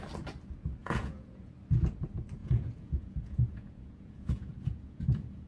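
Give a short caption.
A raw head of cauliflower being broken and cut into florets with a knife on a cutting board: crisp snapping and crunching of the stalks.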